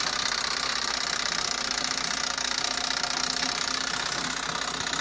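Jenga Boom's wind-up detonator timer running down: a steady, fast mechanical ticking that keeps up without a break.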